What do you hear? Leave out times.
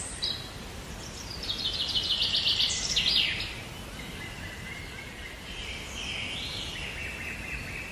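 A songbird singing.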